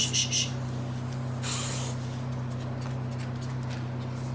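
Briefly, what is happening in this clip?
Plastic squeeze-bottle powder puffer squeezed repeatedly.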